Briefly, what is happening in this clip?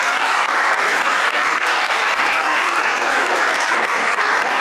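Applause from a room of children and adults, many hands clapping in a steady, dense patter.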